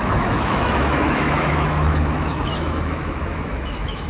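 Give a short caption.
Road traffic going by.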